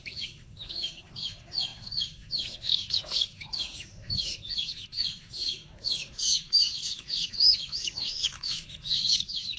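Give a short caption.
A group of baby chicks peeping without pause, many short high-pitched cheeps overlapping one another.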